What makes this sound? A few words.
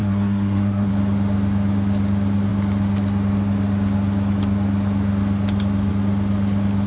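electrical hum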